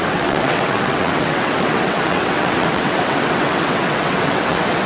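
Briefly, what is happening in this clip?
Steady, even hiss of background noise, with a few faint soft ticks scattered through.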